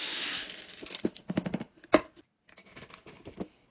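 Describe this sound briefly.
Laundry scent booster beads poured from a plastic bottle into a plastic canister.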